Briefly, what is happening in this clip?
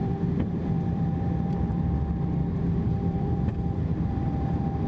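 Steady cabin roar inside an Airbus A319-114 on its approach: engine and airflow noise heard through the fuselage. Faint humming tones from its CFM56-5A engines drift slightly up and down in pitch as the thrust changes.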